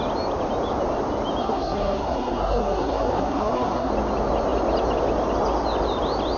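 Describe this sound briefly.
Steady rushing background noise, with small songbirds singing several bursts of high, fast trilling notes.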